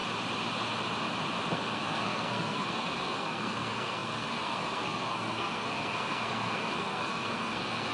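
Steady rush of wind and ocean surf, an even noise with no distinct events.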